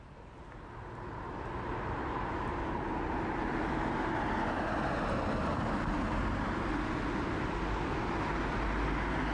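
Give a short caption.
Road traffic noise, vehicles passing and swelling in and out. It starts suddenly.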